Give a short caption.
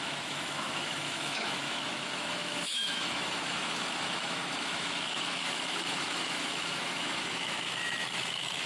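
Heavy truck engine running steadily as a long multi-axle oversize-load rig maneuvers slowly.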